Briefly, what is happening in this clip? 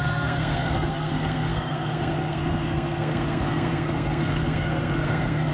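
Engine of a Wacker Neuson ride-on tandem drum roller running steadily with a strong low hum as the steel drums roll over and compact loose crushed recycled asphalt.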